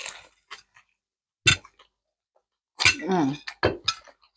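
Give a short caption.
Close-up crunching and chewing of crisp Hmong egg rolls: scattered sharp crackles.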